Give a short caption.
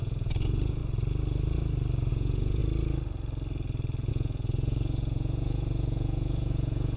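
Four-wheeler (ATV) engine running steadily as the quad is ridden along a rough, wet dirt track.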